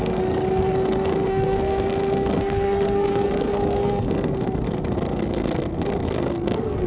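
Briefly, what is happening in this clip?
Honda CBR600RR inline-four with a Two Brothers aftermarket exhaust, running at speed with a strong, steady engine note.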